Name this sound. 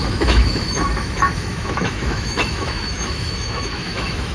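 train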